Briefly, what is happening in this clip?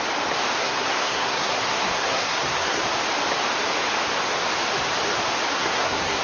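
Bridalveil Fall in Yosemite: a steady, unbroken rush of falling water.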